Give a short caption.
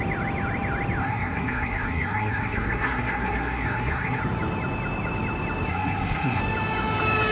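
Twin electric ducted fans of a GWS Me 262 RC model jet whining steadily in flight.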